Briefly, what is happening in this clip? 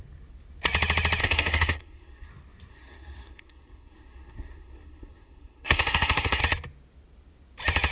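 Airsoft rifle firing full-auto in five loud bursts of rapid, evenly spaced shots.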